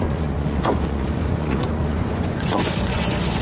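Wind rumbling on the microphone and water rushing past a small sailboat's hull under sail, with two splashes about half a second in and about two and a half seconds in. A loud hiss joins from about two and a half seconds in.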